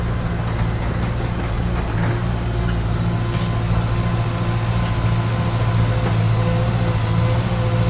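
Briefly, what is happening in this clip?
Caterpillar crawler dozer's diesel engine running steadily as the machine moves with its blade down.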